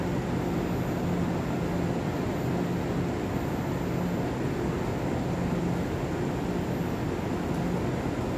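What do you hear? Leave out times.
Steady hum of a railway station platform, carrying the running equipment of an electric train standing at the platform.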